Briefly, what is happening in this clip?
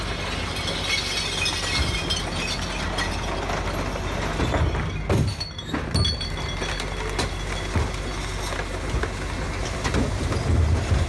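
Rear-loading garbage truck running at the kerb while wheelie bins are tipped into its hopper and the compactor works the rubbish in, with knocks and clunks of bins and machinery.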